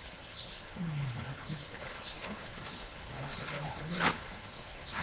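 Steady, high-pitched drone of an insect chorus, unbroken, with a fainter, higher hiss layered above it.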